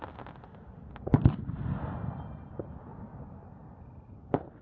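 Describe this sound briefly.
Aerial firework shells bursting overhead one after another: about twenty sharp reports at uneven intervals, some in quick clusters, over a continuous rolling rumble.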